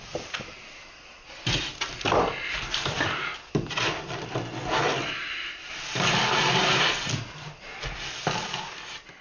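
Broken pieces of carved stone being handled on a wooden workbench: a few sharp knocks of stone on wood, then a longer scraping rub about five and a half to seven seconds in.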